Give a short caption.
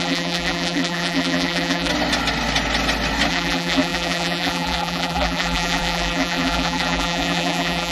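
Massey Ferguson tractor's diesel engine running, working the trolley's hydraulic tipper as it dumps a load of soil.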